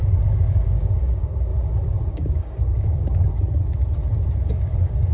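Steady low rumble of a Jeep driving slowly, engine and road noise heard from within the vehicle, briefly dropping about two and a half seconds in.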